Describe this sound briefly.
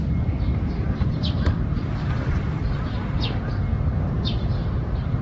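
Small birds chirping outdoors: short, sharp high chirps at irregular intervals, some louder and many faint, over a steady low background rumble.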